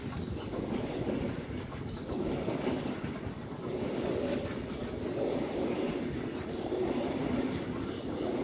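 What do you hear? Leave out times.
Freight train wagons rolling past close by.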